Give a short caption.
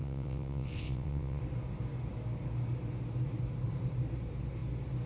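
Steady low mechanical rumble, with a few light clicks and taps.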